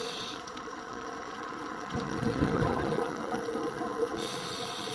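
Underwater sound of a scuba diver's breathing through the regulator: a hiss of inhalation near the end, and a burst of exhaled bubbles gurgling about two seconds in, the loudest part.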